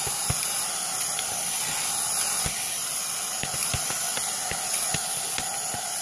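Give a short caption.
3-in-1 hot air brush hair dryer running on its medium setting, a steady hiss of blown air, with scattered sharp clicks now and then.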